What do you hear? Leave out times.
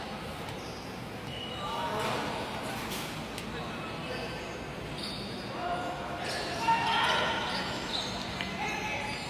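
Sounds of a basketball game on a hard court: the ball bouncing, with players' and onlookers' voices calling out and chatting at intervals.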